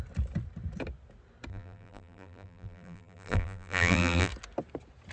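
An electric impact with a 5 mm socket spinning out the second cabin-filter cover bolt in one burst of just under a second, about two-thirds of the way in, its motor whine dropping in pitch as it stops. Light clicks of handling in between.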